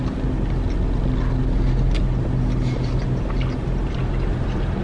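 Steady low hum of a car idling, heard inside the cabin, with a few faint mouth clicks from chewing.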